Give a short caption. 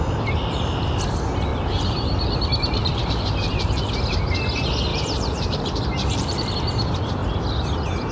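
Several wild songbirds chirping and trilling from the trees, many short calls overlapping, over a steady low outdoor rumble.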